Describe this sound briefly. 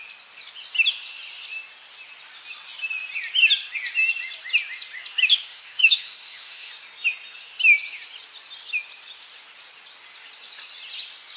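Nature ambience: many short bird chirps and whistles, coming irregularly, over a steady high-pitched insect drone.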